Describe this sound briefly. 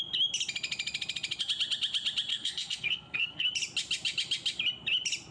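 Caged long-tailed shrike (cendet) singing loudly and without a break, a rapid string of sharp chirps copying the calls of fighting house sparrows.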